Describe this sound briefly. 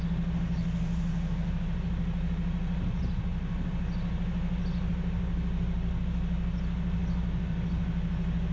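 Mercedes-Benz Actros semi-truck's diesel engine running at a low, steady speed as the truck creeps forward, heard from inside the cab as a steady low hum.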